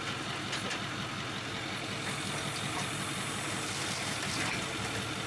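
Tow truck engine idling steadily, with a couple of faint clicks.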